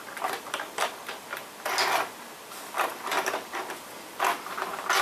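Irregular clicks, knocks and clatter of model railway rolling stock and small items being picked up and set down on the layout's baseboard.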